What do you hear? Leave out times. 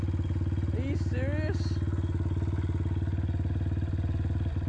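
Honda CRF150F's single-cylinder four-stroke engine idling steadily.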